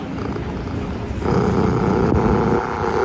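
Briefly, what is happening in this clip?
Orange cat purring right against the microphone.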